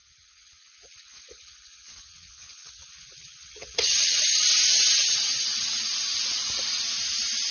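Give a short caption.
KATO KiHa 82 N-gauge model train running on its track: a steady high hiss of motor and wheels with a faint low hum.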